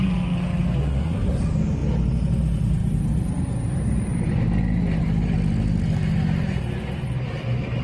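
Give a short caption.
GT race car engines running at low revs as the cars roll slowly past one after another.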